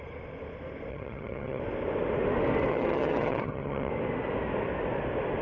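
Boeing 747's four jet engines roaring at takeoff power as it rolls down the runway. The roar swells over about four seconds, drops abruptly, then holds steady.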